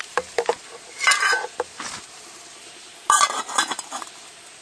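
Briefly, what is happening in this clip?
Metal clinks and clatter of a lightweight camping cook pot and its lid. The lid is set down onto the pot.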